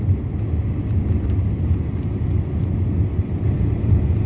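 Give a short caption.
Cabin noise of an Airbus A321-232 taxiing: a steady low rumble from its IAE V2500 engines at taxi thrust and the rolling airframe, with a faint steady high whine.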